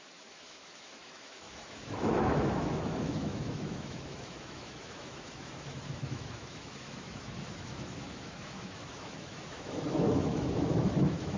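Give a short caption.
Steady rain with two rolls of thunder.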